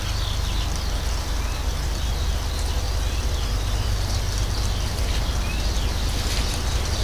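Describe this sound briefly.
Steady rain hiss with birds chirping now and then, over a low, even rumble of distant diesel locomotives approaching.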